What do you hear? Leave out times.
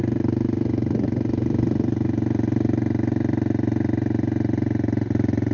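Small ATV engine running steadily, heard from the rider's seat as the quad rolls slowly across sand.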